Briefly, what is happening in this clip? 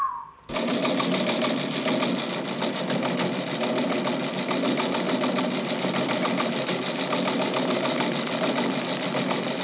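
Teleprinter printing.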